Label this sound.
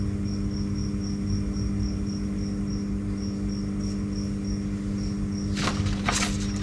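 cricket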